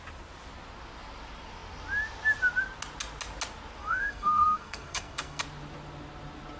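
A person whistling two short phrases, each a rising note that drops to a lower one, about two seconds apart. Each phrase is followed by a quick run of sharp clicks.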